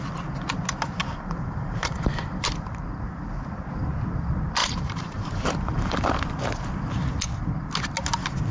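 Irregular light clicks and crunches of shifting feet on gravel and handling of the firearm, over a low steady rumble. No shot is fired.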